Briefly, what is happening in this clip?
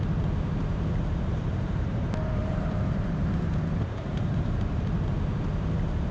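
Tour boat under way: its engine gives a loud, steady low rumble.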